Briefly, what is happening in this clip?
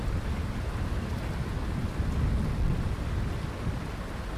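Thunder rumbling over steady rain.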